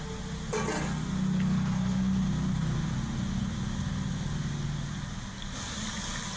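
A vessel is set down with a knock about half a second in, followed by a low hum that swells and fades. Near the end, water is poured from a steel tumbler onto lumps of jaggery in an aluminium plate, a light splashing trickle.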